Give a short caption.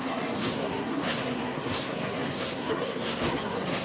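Small offset printing press running.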